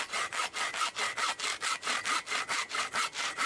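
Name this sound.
bow saw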